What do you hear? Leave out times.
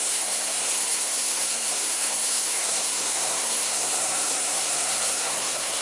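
Automatic cable clip and nail assembly machine running with a steady hiss.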